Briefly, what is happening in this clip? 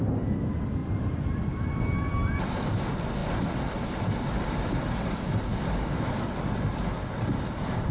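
Severe thunderstorm.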